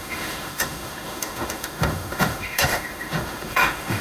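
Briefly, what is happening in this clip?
A metal spatula and tongs knock and scrape against a steel wok during stir-frying: a string of irregular sharp clinks over a faint sizzle.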